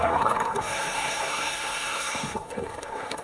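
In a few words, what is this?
scuba regulator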